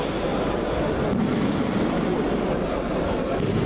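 Loud, steady din of a crowded sports hall: overlapping voices and movement, with a few short knocks, such as bodies landing on mats, mixed in.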